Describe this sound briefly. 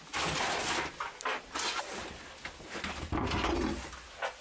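Cardboard boxes and gear being shifted around in a van's cargo area.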